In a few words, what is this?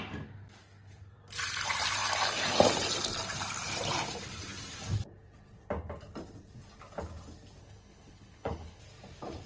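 water tap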